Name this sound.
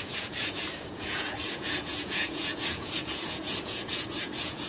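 scrubbing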